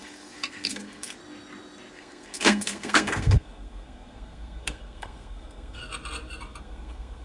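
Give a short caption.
TIG spot welding on thin chrome-nickel stainless steel sheet.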